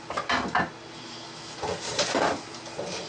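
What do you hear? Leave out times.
Irregular metallic clinks and knocks of a metal hand tool and loose fasteners against the wood as an old wooden chair seat is pried loose and taken apart.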